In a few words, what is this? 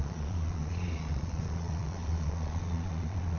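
road traffic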